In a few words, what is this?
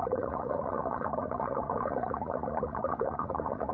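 liquid pouring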